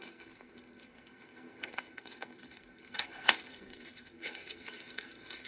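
Cardboard product box being handled and opened by hand: faint rustling and scraping of paperboard, with a sharp click about three seconds in.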